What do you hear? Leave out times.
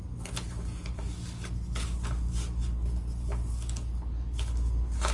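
A sheet of paper being folded and creased by hand on a carpet: scattered soft rustles and crinkles.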